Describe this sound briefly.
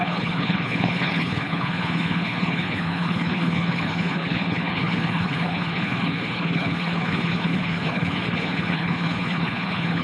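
Motorcycle engine idling steadily.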